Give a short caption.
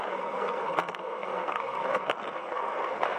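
Steady rushing road noise of road bicycles ridden at speed on asphalt, tyre hum and wind mixed together, with occasional small ticks and knocks.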